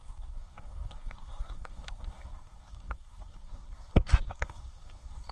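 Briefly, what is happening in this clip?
Handling and paddling noise in an inflatable kayak: scattered small knocks of the paddle shaft against the boat over a low rumble.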